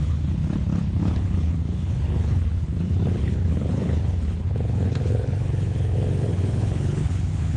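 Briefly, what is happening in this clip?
Trail motorcycle engine idling steadily.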